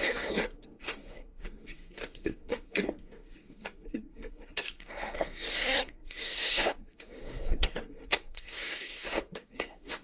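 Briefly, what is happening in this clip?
Close-miked chewing of crispy Korean fried chicken: irregular crunches of the fried skin, wet chewing and the meat tearing apart.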